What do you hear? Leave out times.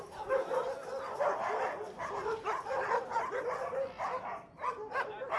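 Several young and small dogs barking and yipping over one another without a break during play.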